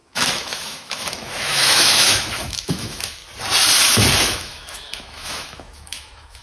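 Large corrugated cardboard panels being swung, scraped and folded shut around a shipping box: two rustling, scraping swells, with a dull thud about four seconds in.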